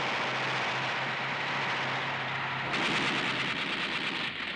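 Dense battle noise of gunfire and explosions, loud and unbroken, growing louder about three seconds in.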